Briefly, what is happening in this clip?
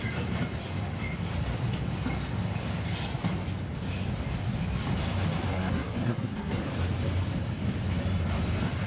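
Freight train of high-sided covered wagons rolling past close by: a steady low rumble of steel wheels on the rails, with irregular clicks and knocks from the wheels running over the track.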